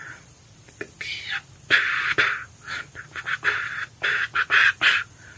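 A man whispering under his breath in a string of short, faint bursts.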